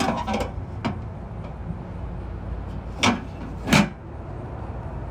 Sound effects > Objects / House appliances
Mailbox Open-Close
A metal mailbox attached to the side of a house, is opened and then closed.
household, postal, house, postbox, home, Mailbox, post, mail